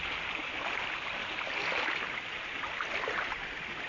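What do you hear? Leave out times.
Shallow stream flowing steadily over a stony bed.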